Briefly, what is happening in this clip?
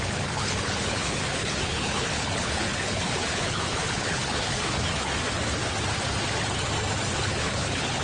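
Steady rushing noise like running water, even throughout.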